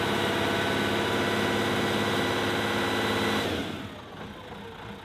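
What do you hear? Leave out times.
Engine of a six-wheel-drive trial truck working hard as it crawls through deep mud, revving up and down.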